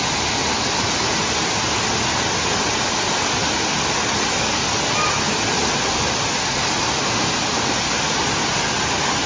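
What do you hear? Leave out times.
Waterfall pouring into a rock pool, a steady rushing of falling water that does not change.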